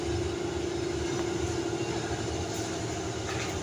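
Low, steady rumble of road traffic with a steady hum that fades about halfway through.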